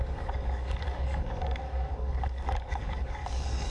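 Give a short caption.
Steady rumble of wind on the helmet-camera microphone mixed with bicycle tyres rolling over a rough dirt trail, with scattered small knocks and rattles from the bike.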